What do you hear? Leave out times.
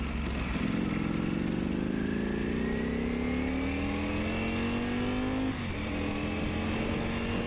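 Ducati Panigale V4S's V4 engine, fitted with a dry clutch, heard from the rider's seat on the move.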